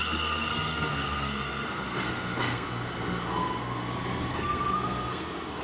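A New York City subway train pulling out of the station and moving away along the elevated track: steady wheel rumble under a high motor whine, with a short tone that rises in pitch about halfway through as it picks up speed.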